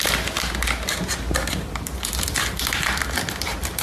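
A thin plastic wrapper crinkling and crackling in the hands as it is snipped open with small children's scissors: a faint, irregular run of crackles and snips.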